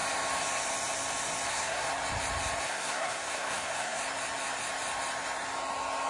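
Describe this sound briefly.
Handheld Conair hair dryer running steadily, a rush of air with a constant hum-whine, growing louder and softer a few times as it is moved about.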